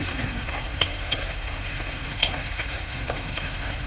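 Chopped onions sizzling in oil in a steel kadai, stirred with a wooden spatula that scrapes and taps against the pan at irregular moments; the onions are almost golden brown.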